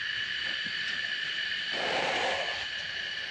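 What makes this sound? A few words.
balloon burner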